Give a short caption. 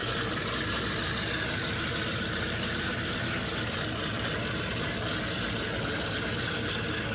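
Wright R-3350 Duplex-Cyclone 18-cylinder radial engine starting, firing unevenly as it catches. After a short break, the R-3350 radial engines of a B-29 Superfortress run steadily.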